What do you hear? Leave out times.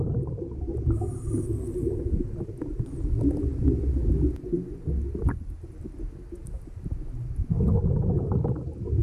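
A scuba diver breathing underwater through a regulator.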